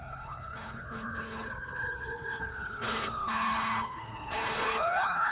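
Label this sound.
fire truck siren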